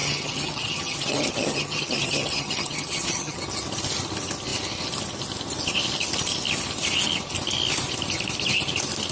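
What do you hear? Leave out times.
A group of puppies eating from bowls: chewing and lapping.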